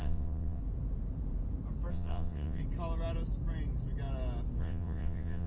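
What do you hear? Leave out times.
Steady low road and engine rumble inside a moving Jeep Liberty at highway speed, with voices talking over it for much of the time.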